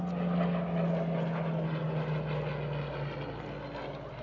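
Supermarine Spitfire's V-12 piston engine running as it flies past, its pitch falling slowly and then dropping lower about three and a half seconds in. Onlookers think it may be the Griffon-engined one.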